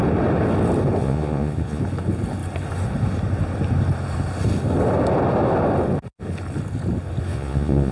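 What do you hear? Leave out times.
Strong wind buffeting the microphone, with wave and boat noise aboard a small boat at sea: a loud, steady rumbling roar, broken by a few abrupt brief dropouts.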